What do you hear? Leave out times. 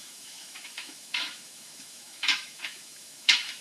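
Wooden toy pieces clacking as a baby handles a wooden activity cube with a bead maze.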